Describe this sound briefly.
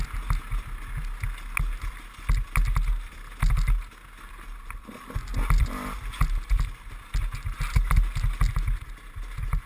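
KTM enduro motorcycle's engine running under changing throttle on a rough dirt trail. Heavy low wind rumble and frequent knocks from bumps on the bike-mounted camera sit over it, and the loudness surges and drops constantly.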